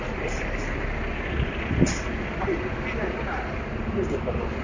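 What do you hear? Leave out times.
Busy shopping-street ambience.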